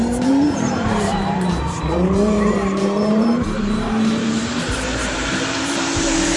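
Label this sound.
drift car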